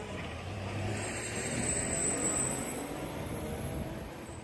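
A car drives past close by on the street, its noise swelling to a peak about midway and then fading, with a thin high whine as it passes. A short sharp sound comes at the very start.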